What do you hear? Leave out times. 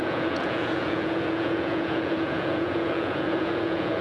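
Boeing 777-300ER's GE90 turbofan engines running steadily at low power on the runway.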